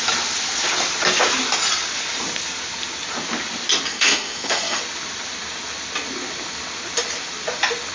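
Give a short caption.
Chicken tikka masala sauce sizzling in a pan while it is stirred with a metal utensil that clinks and scrapes against the pan.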